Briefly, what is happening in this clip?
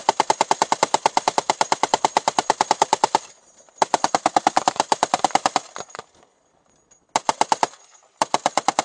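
A .50-calibre M2 Browning heavy machine gun fires at close range in long bursts of rapid shots.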